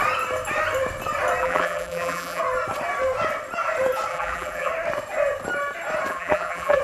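A pack of beagles baying on a rabbit's track, many overlapping voices calling without a break.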